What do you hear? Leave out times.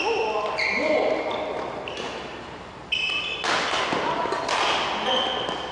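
Badminton play in a large hall: sharp racket strikes on the shuttlecock and footfalls on the court, repeated irregularly through a rally and ringing in the room, with players' voices between shots.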